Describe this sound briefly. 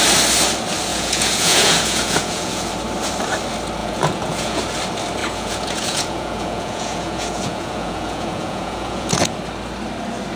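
Plastic packing wrap crinkling and rustling in irregular bursts as it is handled and pulled out of a cardboard box.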